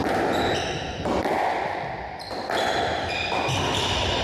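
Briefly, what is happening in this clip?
Squash rally.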